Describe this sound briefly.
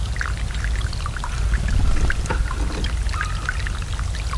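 Water from a backyard bubbler water feature welling up and pouring steadily, with a constant splashing trickle.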